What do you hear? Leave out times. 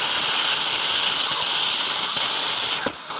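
Instant Pot electric pressure cooker doing a quick pressure release, steam hissing steadily from its release valve under a paper towel.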